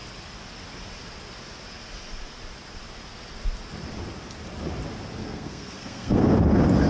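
Steady rain falling, with faint low rumbles of distant thunder. About six seconds in, a sudden loud thunderclap breaks and rolls on as a heavy rumble.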